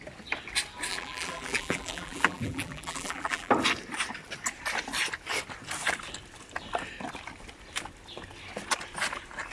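Moose calves feeding at close range: one sucks milk from a plastic bottle while others chew and strip willow branches, giving irregular clicks, smacks and leaf rustles.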